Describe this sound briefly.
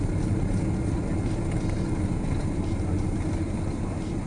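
Steady low rumble heard inside the cabin of a Boeing 777-200LR as it rolls along the ground.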